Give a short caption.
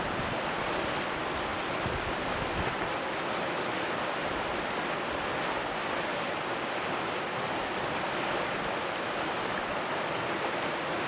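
A fast river rushing over rapids and boulders: a steady, unbroken wash of white water.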